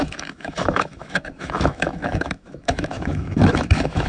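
Irregular light clicks and scrapes of angled metal tweezers being worked under a small metal push clip on a plastic post, prying at it.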